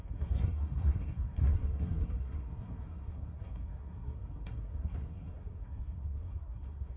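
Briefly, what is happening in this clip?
Inside a moving bus.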